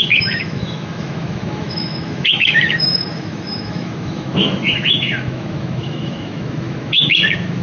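Caged songbird calling four times, each a quick cluster of chirping notes, with faint thin high whistles in between.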